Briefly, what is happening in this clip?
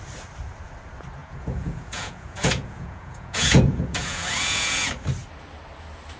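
Cordless drill-driver fastening 4 mm laminated plywood side panels inside a van's cargo bay. It runs in about four short bursts, its whine rising in pitch. Sharp single knocks fall between the bursts.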